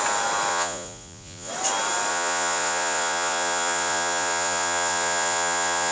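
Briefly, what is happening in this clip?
Small electric nail polish dryer fan whirring.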